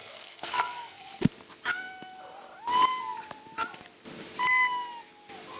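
A cat meowing faintly several times, short calls that drop a little in pitch, with a single sharp click about one and a half seconds in.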